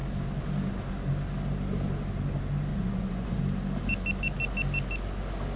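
Bow-mounted electric trolling motor running steadily on speed setting 3: a low hum that wavers slightly in pitch. About three and a half seconds in, a quick run of seven short, high beeps.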